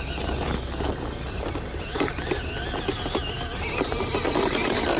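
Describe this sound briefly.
High-pitched whine from the small electric motor and gearbox of a 1:18-scale FMS Toyota FJ Cruiser RC crawler as it drives, with its tyres crunching and crackling through icy snow.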